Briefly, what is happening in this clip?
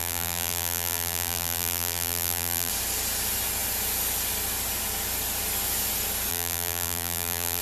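Top-cup LVLP spray gun hissing as compressed air atomises gold paint onto a motorcycle frame. The hiss runs in long passes.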